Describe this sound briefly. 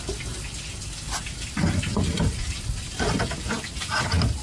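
A hoe chopping and scraping into dry soil.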